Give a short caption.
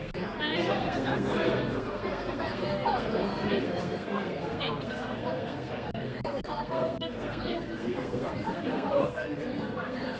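Crowd chatter in a large hall: many voices talking over one another, with no single speaker standing out.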